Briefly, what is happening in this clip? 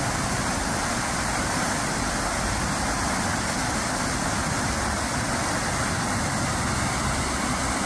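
Illuminated fountain: a tall central jet and ring of small spouts splashing steadily into the pool, a continuous rush of falling water.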